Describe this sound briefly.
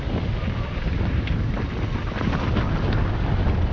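Wind buffeting the microphone on a fast mountain-bike descent, under a steady low rumble of tyres on rocky trail, with scattered clicks and knocks of the bike rattling over rocks.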